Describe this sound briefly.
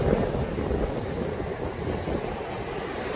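Heavy typhoon-driven surf breaking and washing up a sandy beach in a steady rush, with wind buffeting the microphone in a low rumble.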